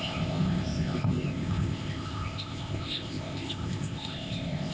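Outdoor ambience of birds chirping over a steady low hum. A single faint tap about a second in is the putter striking the golf ball.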